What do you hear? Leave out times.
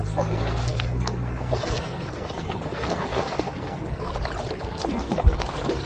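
Kayak paddling: the paddle blades dip and splash, and water trickles and drips off them in a steady run of small splashes, over a low rumble.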